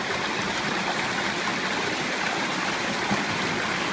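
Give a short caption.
Shallow rocky mountain creek running over stones: a steady rush of water that swells slightly.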